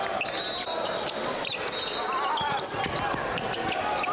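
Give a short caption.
Basketball game sound on a hardwood court: a steady hubbub of many voices from players and spectators, a basketball bouncing, and sneakers squeaking in high, drawn-out squeals several times.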